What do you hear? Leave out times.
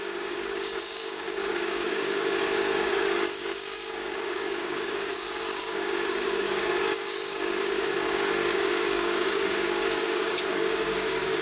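Bench grinder running with a steady hum while a strip of HSS hacksaw blade is pressed against the spinning wheel again and again, each touch a short hissing grind of steel.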